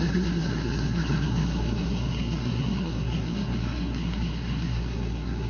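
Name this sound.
car engine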